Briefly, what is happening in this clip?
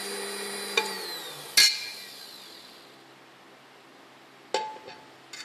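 Spindle motor of a COBEPAN milkshake/ice-cream drink mixer, the whisk turning in an empty stainless steel cup. It spins up with a rising whine and runs steadily.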